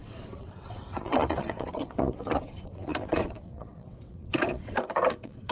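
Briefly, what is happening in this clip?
Chrome steel sockets clinking and knocking in a plastic socket-set case as a hand picks through them: a run of irregular, separate metallic clinks.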